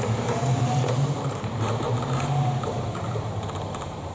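Electric drive motors of a powered wheelchair humming as it drives off, with a faint higher whine and light clicks and creaks. The hum fades after about three seconds.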